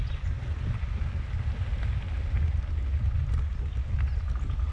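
Wind buffeting the microphone of a camera on a moving mountain bike: a loud, steady low rumble, with faint ticks and rattles over it.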